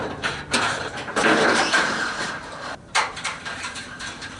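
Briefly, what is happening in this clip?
Handling noise of parts and tools being moved.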